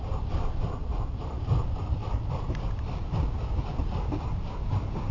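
Steam locomotive hauling a passenger train past, its exhaust chuffing in a steady rhythm over the rumble of the train. Wind buffets the microphone.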